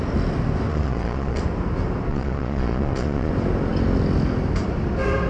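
Steady road and wind noise of a ride among traffic, with a short vehicle horn toot about four and a half seconds in and a light click roughly every second and a half.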